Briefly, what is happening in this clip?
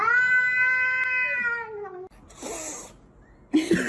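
Domestic cats meowing in long, drawn-out yowls.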